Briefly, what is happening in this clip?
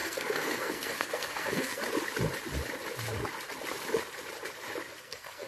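Carabao and wooden plow wading through a flooded rice paddy: continuous, irregular splashing and sloshing of muddy water as hooves and plow churn the mud.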